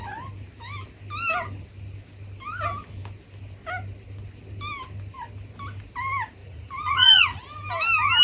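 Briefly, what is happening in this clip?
Two-day-old newborn kittens mewing in short, high, thin calls.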